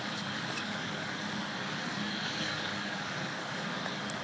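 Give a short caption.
Kinner B5 five-cylinder radial engine of a Fleet Finch biplane idling steadily after a hand-propped cold start.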